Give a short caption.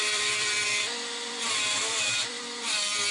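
Handheld rotary tool with a small cut-off disc running with a steady whine, its disc repeatedly biting into the steel hammer head to cut decorative grooves. Each cut is a harsh burst of grinding.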